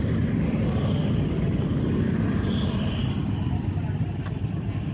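Street traffic at close range: small motor scooters and cars passing, engines running steadily.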